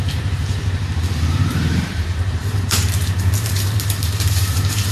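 Steady low hum under light rustling and clicking as smartwatch packaging is handled, with one sharp click about two and a half seconds in as the clear plastic watch case is pulled out.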